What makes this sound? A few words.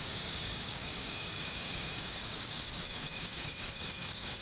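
insects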